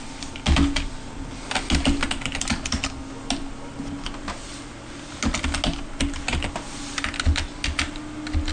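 Computer keyboard keys being pressed in irregular clusters of clicks, over a faint steady hum.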